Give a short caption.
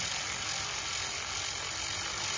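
A 10 mm ratchet running down the nut on a car battery hold-down, set to forward to tighten it. A few light clicks come first.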